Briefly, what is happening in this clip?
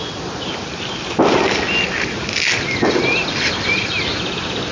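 Male common pheasant pecking and stepping on gravel close by: a few sharp taps and scuffs.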